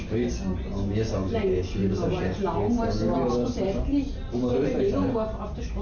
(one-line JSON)
{"title": "Alt-Urfahr, Linz, Österreich - nestroystüberl", "date": "2015-02-03 13:13:00", "description": "nestroystüberl, nestroystr. 4, 4040 linz", "latitude": "48.32", "longitude": "14.28", "altitude": "271", "timezone": "Europe/Vienna"}